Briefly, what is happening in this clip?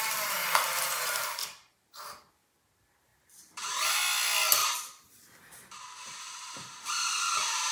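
Electric motors of an LXYRC 1/14 metal hydraulic tracked skid steer loader, its track drive motors and hydraulic pump motor, whining as it drives and works its arms; the pitch rises and falls with the throttle.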